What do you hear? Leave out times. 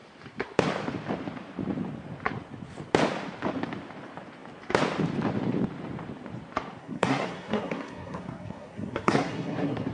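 Aerial firework shells bursting in quick succession.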